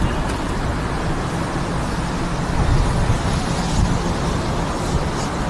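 Steady low rumble of outdoor background noise, with a couple of brief louder bumps a few seconds in.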